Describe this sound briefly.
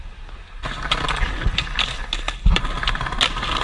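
Skateboard riding on pavement: wheels rolling over rough ground.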